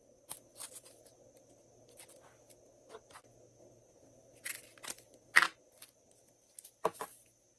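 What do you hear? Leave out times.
Glossy slime being worked and mixed by hand: scattered sticky clicks and crackles, with a few sharp, louder pops.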